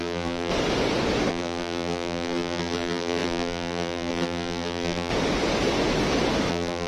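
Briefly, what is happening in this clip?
Steady rushing noise of running water, even and unbroken, with no single sound standing out.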